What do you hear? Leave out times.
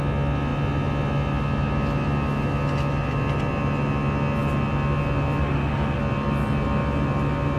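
Steady drone of a jet airliner's engines heard inside the cabin during the climb after takeoff.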